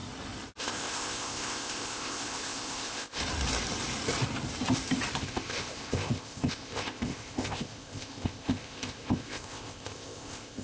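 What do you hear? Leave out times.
Sweet potato stems sizzling as they are stir-fried in doenjang sauce in a stainless steel pan, with frequent clicks and scrapes of wooden chopsticks and a spatula against the pan.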